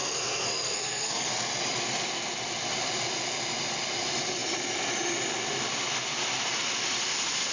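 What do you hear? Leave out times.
Jets-Munt Merlin M100 model turbojet running at full power, around 150,000 rpm: a loud, steady jet roar with a thin, high-pitched turbine whine.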